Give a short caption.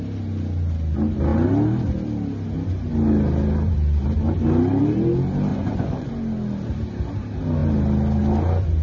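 An off-road 4x4's engine revved hard over and over.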